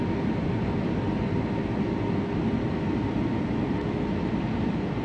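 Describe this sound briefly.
Steady cabin noise of an Airbus A320-family airliner on approach: jet engines and rushing air heard from inside the cabin.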